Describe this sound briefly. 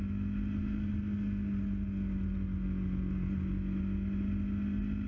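Motorcycle engine running on the move, its pitch rising and falling gently several times as the throttle and speed change, over a steady low rumble of wind and road noise.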